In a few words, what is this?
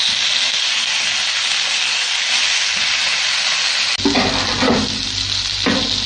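frying food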